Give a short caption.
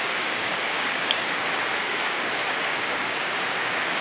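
Heavy rain falling steadily on leaves and vegetation.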